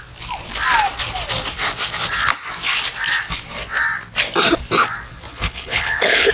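A large kitchen knife cutting the rind off a whole pineapple on a wooden cutting board. Several sharp crunching chops as the blade cuts through the tough peel and strikes the board, most of them in the latter half.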